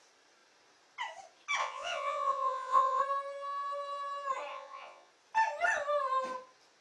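Shetland Sheepdog howling: a short yelp about a second in, then one long howl held on a steady pitch for about three seconds, then a shorter howl near the end that falls slightly as it dies away.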